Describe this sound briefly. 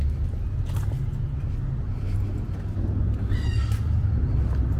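Steady low rumble of city street traffic.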